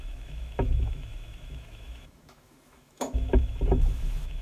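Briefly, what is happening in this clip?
Plastic LEGO pieces clicking and rattling as they are picked from a loose pile and pressed together on a table.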